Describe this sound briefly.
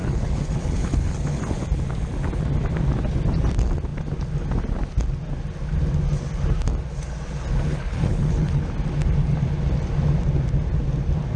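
Wind buffeting the microphone of a camera carried on a racing bicycle at speed in a pack, a loud, steady low rumble with no distinct events.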